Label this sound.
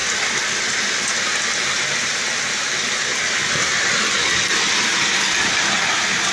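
rain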